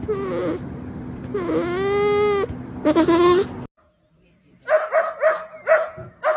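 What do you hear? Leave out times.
A small dog whining in long, wavering high-pitched cries that rise and fall.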